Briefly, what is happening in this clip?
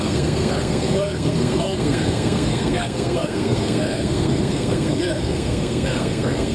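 Steady loud rush of air over an engineless glider's canopy and fuselage as it descends on the landing approach with the spoilers in use, heard from inside the cockpit.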